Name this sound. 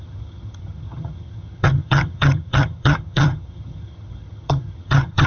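tapping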